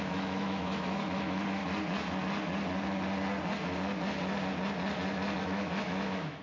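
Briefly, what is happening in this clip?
Six-rotor rotary (Wankel) engine running loud.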